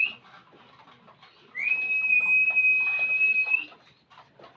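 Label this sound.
whistle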